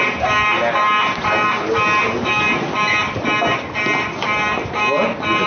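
Simplex 4903-9219 fire alarm horn sounding during a drill, a harsh buzzing blast repeating about twice a second.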